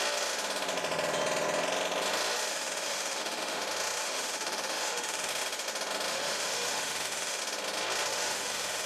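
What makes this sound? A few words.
two-stroke engine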